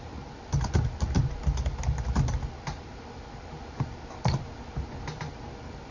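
Typing on a computer keyboard: a quick run of keystrokes for about two seconds, then a single louder keystroke a little past the middle.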